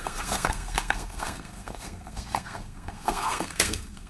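Clear plastic zip pouch and its paper packing handled on a wooden table: scattered light taps and plastic-and-paper rustling.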